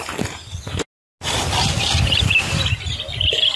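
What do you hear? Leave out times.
Small birds chirping steadily over gusty wind rumbling on the microphone.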